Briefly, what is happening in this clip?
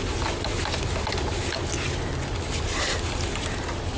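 Small sharp clicks and ticks of pliers and wire ends working at an irrigation controller's screw terminals.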